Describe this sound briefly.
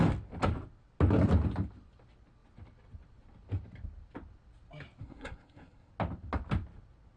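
Clicks and knocks of hand tools working at a stuck thigh-brace T-bolt in a plastic kayak hull; the bolt spins in its well nut instead of unscrewing.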